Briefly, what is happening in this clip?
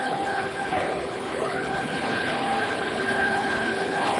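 Workshop power tool motor whining.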